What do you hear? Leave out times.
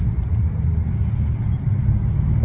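Steady low rumble of outdoor background noise.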